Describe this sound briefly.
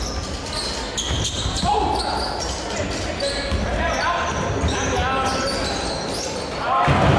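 Live sound of an indoor basketball game: many crowd voices calling and shouting over a basketball bouncing on the court, echoing in a large hall.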